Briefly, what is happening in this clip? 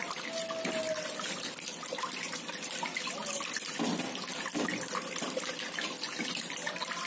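Small cement tabletop waterfall fountain running, fed by an aquarium pump: water bubbling from the top spout and trickling down the tiers into the basin as a steady splashing, with irregular louder plops and plinks of falling drops.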